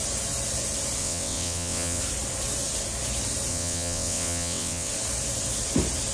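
Kitchen tap running steadily as a wooden cutting board is rinsed under it, with a single knock about six seconds in.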